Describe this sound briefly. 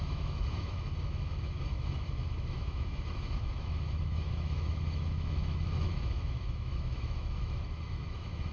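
2005 Harley-Davidson Road King's Twin Cam 88 V-twin engine and exhaust running under way at freeway speed, its low note growing and easing a few times, with steady wind rushing over the microphone.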